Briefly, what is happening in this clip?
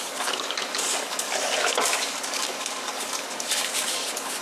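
A cloth rubbing over a plastic toy figure, with soft rustling and scattered light clicks of plastic being handled.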